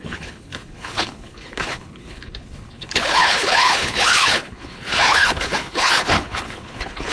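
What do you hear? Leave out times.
Sail cloth and rope being handled at a small sailboat's boom.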